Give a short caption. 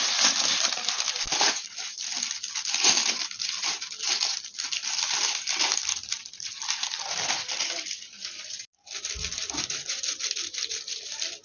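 Thin polythene sheet crinkling and rustling as it is pressed and handled during the rolling out of a potato papad.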